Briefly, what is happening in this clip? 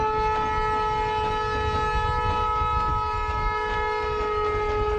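EMD SD40 diesel locomotive's air horn sounding for a grade crossing.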